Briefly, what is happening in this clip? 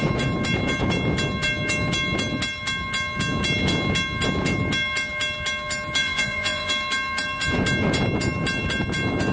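Canadian Pacific freight train's diesel locomotives approaching, their engines and wheels making a low rumble that swells and dips as they draw closer. A steady high tone with overtones and a fast ticking sounds over it throughout.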